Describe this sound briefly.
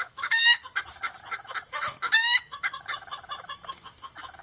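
Lavender Old English Game bantam chickens clucking.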